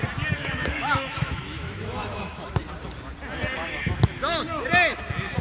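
Football kicked again and again in quick passes on grass: a run of sharp thuds, with players' shouts between them.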